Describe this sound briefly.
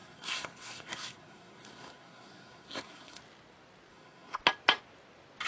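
Steel bricklaying trowel scraping and scooping wet cement mortar and tapping red bricks into place, in clusters of quick scrapes and taps with short pauses between.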